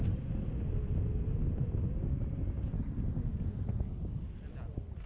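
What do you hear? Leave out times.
Wind buffeting an action camera's microphone in flight under a tandem paraglider.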